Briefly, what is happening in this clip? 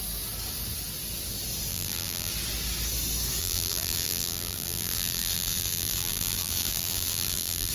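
Pneumatic jackhammer with a compressed-air hose.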